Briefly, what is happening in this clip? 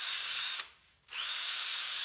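Electric drill spinning a brush attachment against a steel saw-blade knife blade to clean its surface: a steady whirring hiss with a thin high whine.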